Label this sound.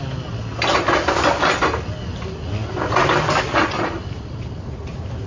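gym equipment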